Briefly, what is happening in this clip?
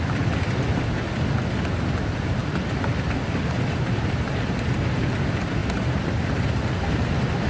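Steady rain falling, an even hiss with fine ticks of individual drops.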